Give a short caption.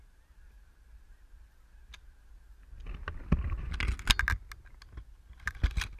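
A flock of geese honking as a faint, continuous chorus of calls.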